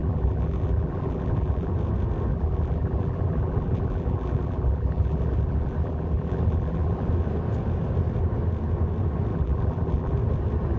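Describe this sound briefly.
A moving car's steady road noise, with a heavy low rumble that runs on unbroken.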